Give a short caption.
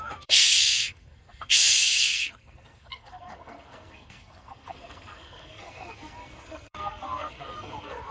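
A large flock of feeding hens clucking and squawking together.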